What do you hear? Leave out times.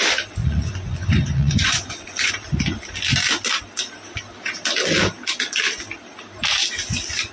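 Printed plastic packet of a motorcycle chain kit crinkling and rustling as it is handled and opened, with irregular clicks and a few sharper snaps.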